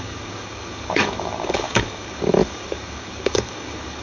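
Handling noise from a camera being repositioned: one sharp click about a second in, then a few faint clicks and light rustles.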